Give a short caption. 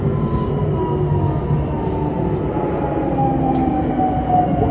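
Electric commuter train heard from inside the car: a steady low rumble from wheels and track, and a motor whine that slides slowly down in pitch as the train slows for the next station.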